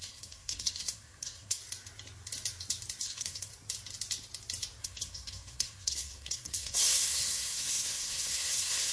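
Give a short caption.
Black mustard seeds spluttering in hot oil with dried red chillies in an enamelled cast-iron pot: a steady stream of sharp pops and crackles.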